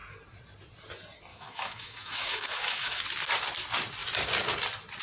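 Thin decorative paper sheets rustling and crinkling as they are lifted and turned over by hand. Faint at first, the crackling builds from about one and a half seconds in, with a few sharper crackles in the second half.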